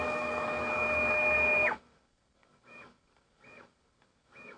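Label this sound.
CNC router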